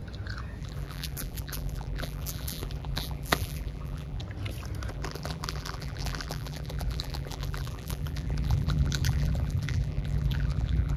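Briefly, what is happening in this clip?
Soft, scattered small clicks and smacks of a baby macaque mouthing and chewing at its hand and shirt.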